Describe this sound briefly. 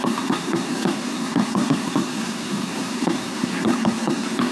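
Stylus clicking and tapping on a tablet screen while words are handwritten: quick, irregular light clicks in runs.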